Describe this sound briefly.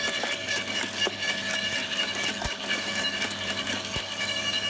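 Makita UD2500 low-speed electric garden shredder running, its motor and gearing giving a steady hum and whine, with cracks and snaps as twigs are crushed and cut in the feed.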